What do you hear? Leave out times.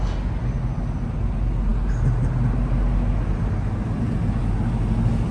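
Hummer H2's V8 engine running steadily at low speed, a low even hum.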